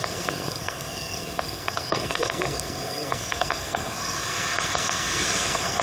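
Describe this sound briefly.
Crickets chirping in a steady, high, pulsing trill, with scattered sharp clicks and pops.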